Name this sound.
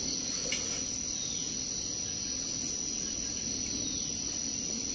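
insects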